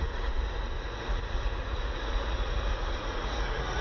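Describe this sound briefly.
Kubota M6040SU tractor's diesel engine running steadily under load while pulling a disc harrow through dry soil, with a heavy low rumble.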